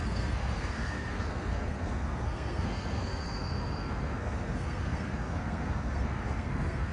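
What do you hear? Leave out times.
Freight train cars rolling across an elevated rail bridge: a steady, continuous rumble.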